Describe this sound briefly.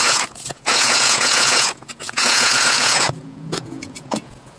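Electric hand mixer's beaters working dry ingredients into a thick chocolate butter batter in a steel bowl, scraping against the bowl in short bursts with pauses between them.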